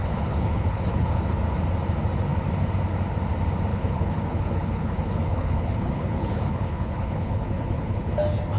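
Tyne and Wear Metrocar running along the track, heard from inside the passenger saloon: a steady rumble of wheels on rail with a faint steady whine above it.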